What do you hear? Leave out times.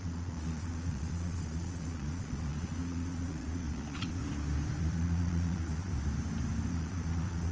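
Steady high-pitched drone of insects, with faint rustling now and then.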